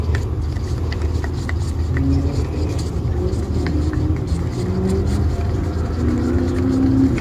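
A wooden stir stick scraping and ticking faintly against the inside of a small cup while mixing epoxy resin with colourant, over a steady low hum.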